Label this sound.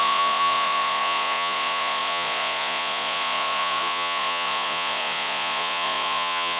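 cordless drill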